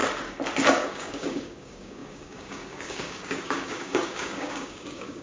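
Hands rustling and scraping at packing inside a cardboard box while unpacking it, busiest in the first second, then quieter with a few scattered scrapes.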